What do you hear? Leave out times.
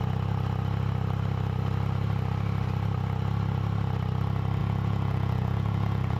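Triumph Speed Triple 1050's inline-three engine idling steadily through an Arrow aftermarket silencer.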